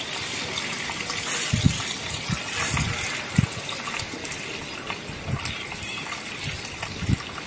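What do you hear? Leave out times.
Water poured from a plastic bucket into a funnel made from a cut plastic bottle on a plastic barrel: a steady gushing stream running into the funnel.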